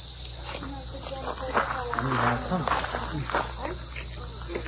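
Chorus of crickets chirping in a steady, unbroken high-pitched drone.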